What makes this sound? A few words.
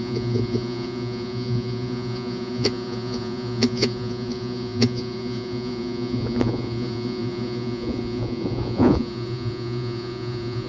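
hard drive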